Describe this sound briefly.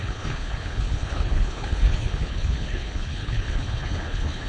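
Wind buffeting the microphone in a steady low rumble, over the wash of waves breaking on the shore.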